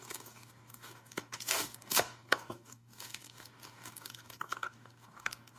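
Paper towel wrapping crinkling and rustling as a small black box is opened and unpacked by hand, with a few sharp clicks and taps, the loudest about two seconds in. A steady low hum runs underneath.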